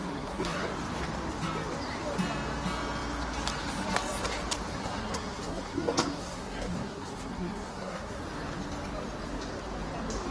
MIC Cathedral yard, A BOY PLAING GUITAR
Moscow Immaculate Conception Catholic Cathedral yard, A boy plaing guitar, Family Day